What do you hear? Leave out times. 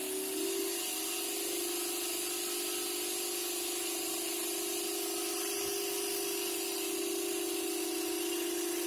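Carpet-cleaning vacuum machine running steadily, drawing air through its hose and hand tool as the tool is worked over the carpet: a constant motor hum with a wide rush of air.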